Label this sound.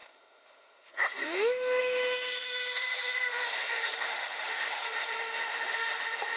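RC airplane motor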